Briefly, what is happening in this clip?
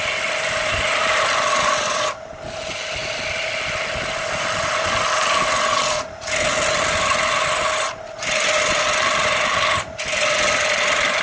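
Belt-driven electric wood lathe spinning a wooden blank while a hand-held turning tool cuts it.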